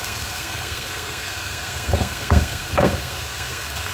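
Minced beef sizzling as it browns in a nonstick frying pan, stirred with a wooden spoon. Three short knocks of the spoon against the pan come in quick succession a little past the middle.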